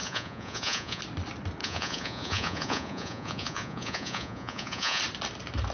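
Foil wrapper of a 2018 Select Football card pack being crinkled and torn open by hand. It makes irregular crackles throughout, with the loudest burst, the rip, about five seconds in.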